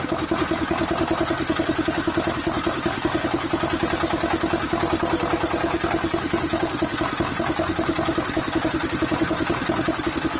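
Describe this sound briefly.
Belt-driven sawmill circular saw running on its stationary engine, with fast, even engine pulses throughout.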